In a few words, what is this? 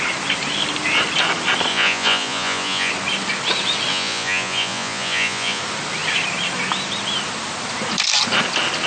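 bush ambience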